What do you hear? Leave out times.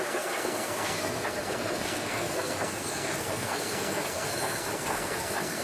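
Susquehanna 142, a 2-8-2 steam locomotive, running at speed with a train, heard from a car pacing alongside: a steady rush of running noise.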